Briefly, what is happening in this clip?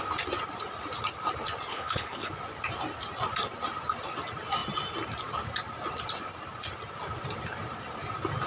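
People eating rice and chicken curry with their hands: irregular wet mouth clicks, lip smacks and chewing.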